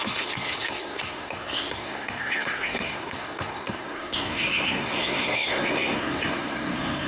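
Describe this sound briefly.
Outdoor daytime ambience of many birds chirping and singing in quick, short calls over a steady high insect drone.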